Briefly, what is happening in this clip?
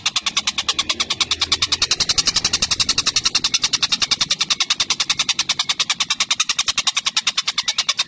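Caged dollarbird (tengkek buto) calling in a long, rapid, unbroken chatter of closely spaced harsh notes.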